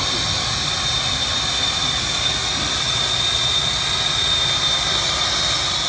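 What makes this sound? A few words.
brazing torch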